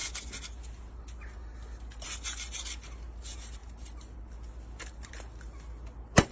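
Ice being scraped off a car window with a card, in irregular scratchy strokes over a steady low rumble. A single sharp thump about six seconds in.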